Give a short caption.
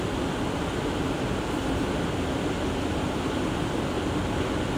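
Steady low hum over an even hiss inside a stationary R179 subway car, from the car's ventilation and onboard equipment running while it stands at a station.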